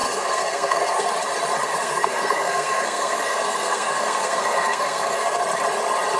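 Miniature train rolling along its track, a steady rattling running noise of wheels on rails, heard through a TV speaker with some hiss.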